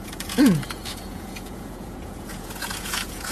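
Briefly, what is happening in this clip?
Mouth-closed eating sounds over a steady low hum.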